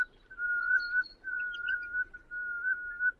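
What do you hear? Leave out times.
Velvet scoter (Melanitta fusca) calling.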